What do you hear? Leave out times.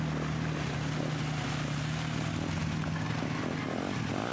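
Four-wheel-drive Jeep engines running as the vehicles drive through a muddy off-road trail.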